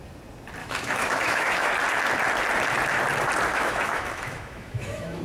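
Audience applauding, starting about a second in and dying away after about four seconds.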